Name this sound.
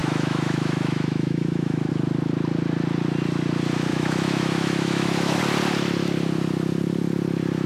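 engine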